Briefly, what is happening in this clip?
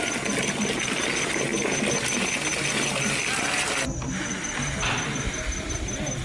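Outdoor ambience with an insect's steady, high-pitched, evenly pulsing trill.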